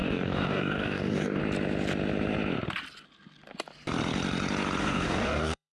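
Chainsaw running at high revs while cutting through cypress wood. The sound drops away about two and a half seconds in, returns about a second later, and cuts off abruptly near the end.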